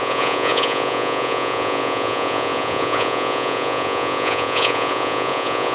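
A steady hum made of several held tones, with faint scattered rustles and clicks of hands handling a mink-fur vest, about half a second in, around four and a half seconds in and near the end.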